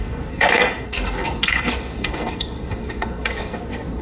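Kitchen utensils handled on a counter: a sharp clatter about half a second in, followed by a few lighter clinks and knocks.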